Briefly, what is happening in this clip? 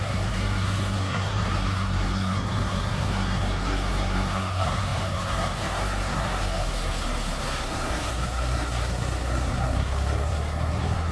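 Diesel tractor engines running steadily: an HMT 3522 tractor working with a fully loaded mud trolley.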